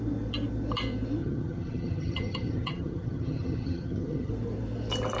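Lime juice poured from a small glass pitcher into a stainless steel jigger, with faint clinks of glass touching metal and one sharper clink about half a second in. Near the end a short cluster of clinks and a brief ringing tick as the jigger is emptied over ice in the glass.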